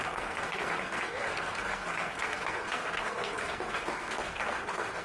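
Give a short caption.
Audience applauding steadily, a dense patter of many hands clapping, with a few voices calling out.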